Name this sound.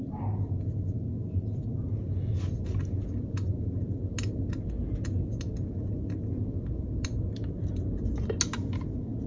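screwdriver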